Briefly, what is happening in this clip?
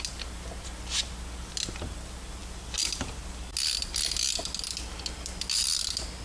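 Hand ratchet clicking as a fastener is tightened down.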